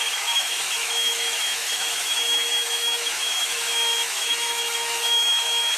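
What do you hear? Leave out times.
Revlon One-Step Hair Dryer and Volumizer hot air brush running steadily: a rush of blown air over a steady motor whine.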